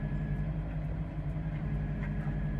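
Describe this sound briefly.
An engine running steadily at one speed.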